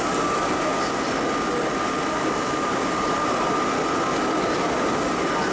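Budd-built R32 subway car running through a tunnel: a steady rumble of wheels on rail with a steady high whine over it.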